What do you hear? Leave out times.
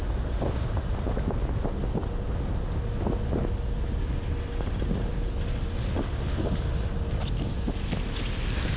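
Wind buffeting the microphone on a car driving over snow-covered streets: a steady low rumble with tyre and road noise.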